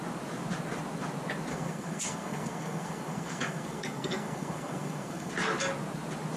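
Sparse light metallic clicks and clinks from hand work at the car's front suspension and steering: a sharp click about one and a half seconds in, a short cluster of clinks near six seconds and another click near the end, over a steady low hum.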